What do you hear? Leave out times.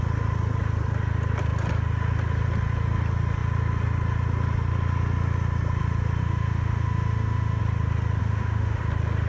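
Scooter riding along with its engine running steadily, a steady whine over a heavy low rumble of wind on the microphone.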